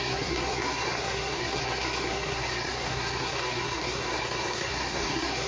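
Motorcycle engine idling steadily while it powers an electric desk fan through a battery-fed inverter: a constant, even hum.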